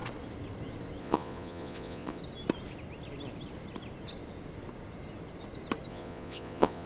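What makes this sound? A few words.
tennis racket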